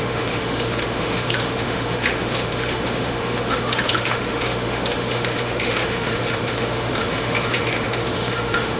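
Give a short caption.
Water dripping in many irregular light ticks over a steady low hum.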